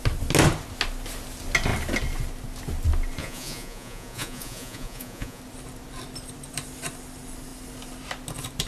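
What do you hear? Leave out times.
Hard objects clattering while someone rummages for a USB lead and a power bank.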